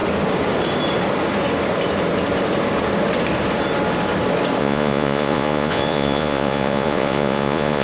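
Automatic rotary bottle-filling machine running: a steady mechanical clatter and hum with faint light clicks.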